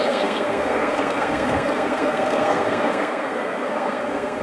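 Steam train running in the distance, a steady far-off rumble. A small bird twitters briefly in the first half second.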